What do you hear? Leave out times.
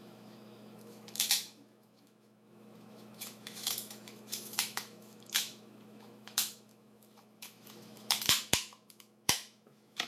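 Boiled lobster shell being cracked and snapped apart by hand: a string of sharp, irregular cracks and clicks, over a steady low hum.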